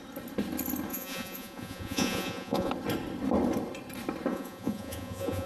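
Metal sculpture pieces clinking and knocking against each other and the wall pins as they are handled and fitted, an irregular string of light clanks with the sharpest about three seconds in.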